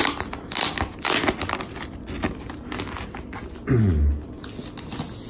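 Plastic wrapping crinkling in three sharp rustles, then softer rustles, as a vinyl LP kept in its original shrink-wrap is handled. About three and a half seconds in there is a short low sound falling in pitch.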